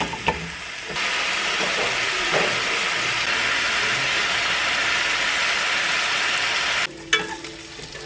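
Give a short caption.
Sliced pork belly sizzling as it fries in an oiled frying pan, a steady hiss that cuts off and comes back. In between come a run of sharp clicks of chopsticks against the pan as the fried pieces are lifted out.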